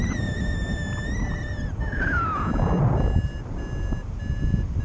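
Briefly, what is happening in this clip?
Paragliding variometer: short steady beeps, the vario's climb tone.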